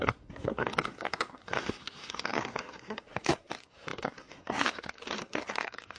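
Plastic shipping bags crinkling and rustling as hands work them open, an uneven series of crackles.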